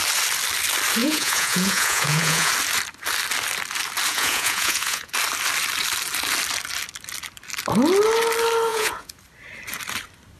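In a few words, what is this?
wrapping paper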